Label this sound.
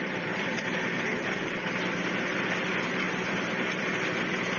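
engine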